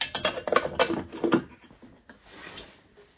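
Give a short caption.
Metal cookware being handled on a camping spirit stove.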